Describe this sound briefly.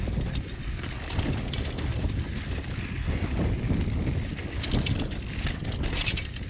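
Mountain bike chain slapping against the bare chainstay, an irregular clatter of sharp clicks heard in clusters over heavy wind rumble on the microphone; the chainstay protector is missing.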